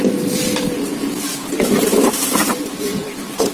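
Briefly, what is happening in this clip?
Irregular knocks and clicks of blender-motor parts (the rewound armature, the stator and a metal end bracket) being handled and set down on a wooden workbench, about five in all. Under them runs a steady low hum.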